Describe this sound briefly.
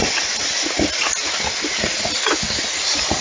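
Close-miked chewing and biting of food: many short, wet mouth clicks.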